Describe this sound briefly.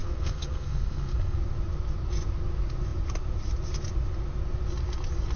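Trading cards being handled and set down on a table: light, scattered clicks and rustles of card stock over a steady low hum.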